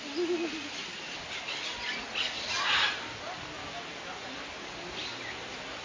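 Birds calling and chirping outdoors, loudest about three seconds in, with a short low warbling sound near the start.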